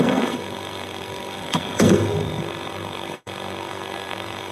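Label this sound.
hum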